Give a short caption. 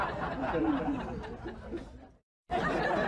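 A dense murmur of people chattering and laughing.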